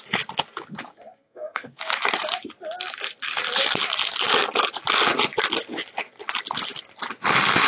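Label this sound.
card pack wrapper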